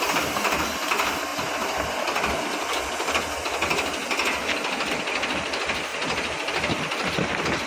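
Coconut-husk defibering machinery at a coir mill running with a dense, steady clatter, mixed with the engine of a tractor front loader feeding husks into its hopper.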